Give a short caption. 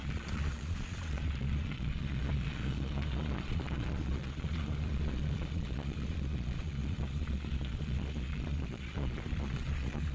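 Steady wind noise buffeting the microphone of a camera on a mountain bike's handlebars during a fast downhill ride, mixed with rumble from the bike rolling over a dirt trail.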